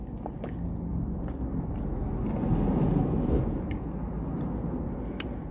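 A person biting into and chewing a mouthful of ice cream cone (lemon and strawberry ice cream in a crisp wafer cone), the mouth sounds swelling about halfway through, with a few small clicks.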